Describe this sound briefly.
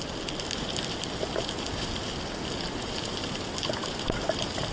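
Water splashing and sloshing in irregular strokes as a spearfisherman swims at the sea surface.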